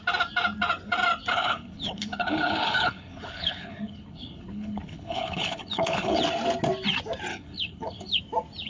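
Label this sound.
chicken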